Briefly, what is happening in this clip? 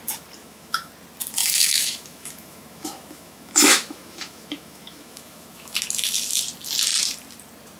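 Close-up eating sounds of a toasted mackerel sandwich being bitten and chewed: about seven short crunches of the toasted bread come in separate bursts, with quiet chewing between them.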